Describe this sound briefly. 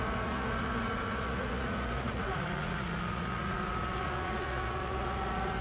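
Spec Miata's inline-four engine pulling hard under racing load, its pitch climbing slowly.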